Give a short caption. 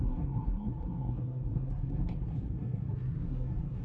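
Car engine running at low, steady revs, heard from inside the cabin as the car moves slowly.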